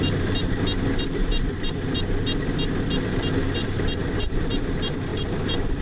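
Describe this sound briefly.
Kubota DC-70 Plus rice combine harvester's diesel engine running steadily under load while it cuts rice.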